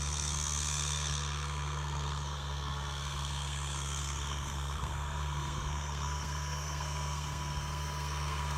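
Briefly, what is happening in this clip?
Kubota M6240 tractor's four-cylinder diesel engine running steadily under load while it pulls a disc plough through field soil.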